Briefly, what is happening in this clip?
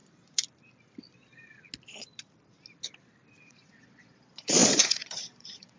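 Boiled crawfish being cracked and peeled by gloved hands: scattered sharp snaps of shell.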